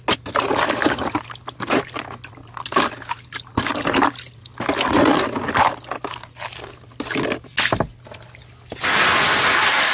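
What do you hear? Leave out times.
Muddy wash water sloshing and splashing in a plastic tub as harvested peanuts are scooped out with a plastic colander.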